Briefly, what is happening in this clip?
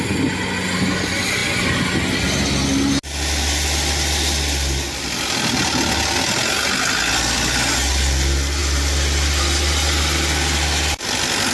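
Diesel engine of a 70 Plus rice combine harvester running steadily as the machine travels across the paddies.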